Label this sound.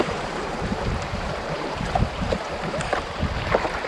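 river water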